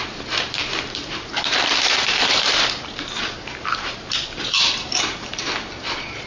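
A person biting into and chewing thin, crunchy potato chips: an irregular run of crisp crunches, densest a couple of seconds in, with a few sharp single crunches later.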